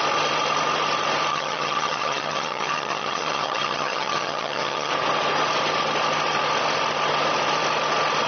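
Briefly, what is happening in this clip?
Borewell drilling rig running steadily: a constant loud machine noise with a steady whine over it, no change in pace.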